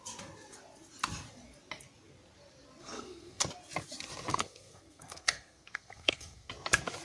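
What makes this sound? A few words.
camera handling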